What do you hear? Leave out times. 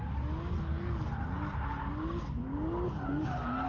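Turbocharged BMW M50 straight-six in a rear-wheel-drive Mk1 Golf drift car, its revs rising and falling over and over as it drifts.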